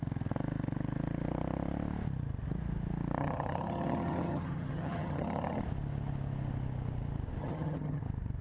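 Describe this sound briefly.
KTM 690 Duke's single-cylinder engine running while the bike is ridden, its note rising and falling with the throttle.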